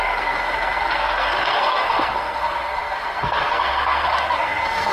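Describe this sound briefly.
Sound-fitted OO-gauge model Class 37 locomotive creeping at low speed, its sound decoder playing diesel engine sound through a small onboard speaker. A few light clicks come from the wheels running over the diamond crossing.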